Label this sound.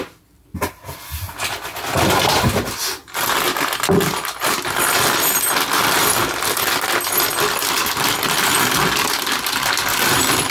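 plastic bag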